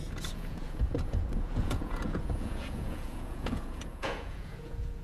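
Low rumble inside a car's cabin with a series of sharp clicks and rustles as the passengers unbuckle and reach for the door, and a short louder rush about four seconds in, typical of a car door being opened.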